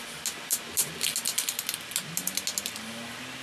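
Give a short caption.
Flintknapping a small flint biface: the edge is rasped with the knapping tool in a dense scratchy burst.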